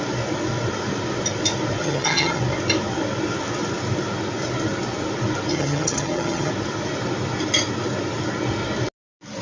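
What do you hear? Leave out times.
Utensils clinking now and then against a ceramic claypot as chicken and mushrooms are stirred.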